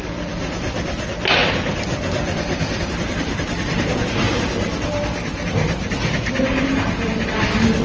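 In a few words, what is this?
pencil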